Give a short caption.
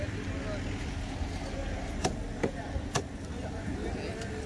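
Roadside street ambience.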